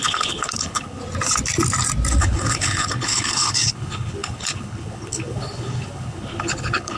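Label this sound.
aluminium foil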